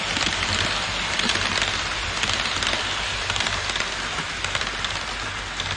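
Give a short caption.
HO scale model trains running on elevated KATO Unitrack: a dense, even rattle of metal wheels rolling and clicking over the rail joints.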